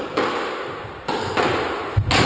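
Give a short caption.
Squash ball in a rally, struck by rackets and hitting the court walls.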